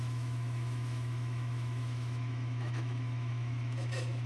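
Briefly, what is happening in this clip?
Belt-driven wood lathe running, its electric motor giving a loud, steady low hum.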